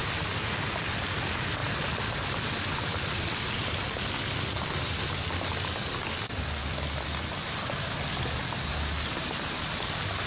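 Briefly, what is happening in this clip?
Hot oil sizzling steadily in a wok around a whole chicken that is deep-frying.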